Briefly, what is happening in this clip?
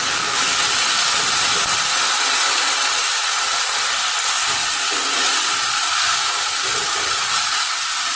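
Cut taro and potato pieces sizzling in a frying pan of hot oil, a steady hiss that slowly dies down.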